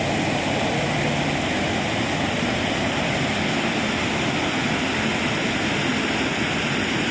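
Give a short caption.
Swollen, muddy brook rushing steadily over low stone weirs.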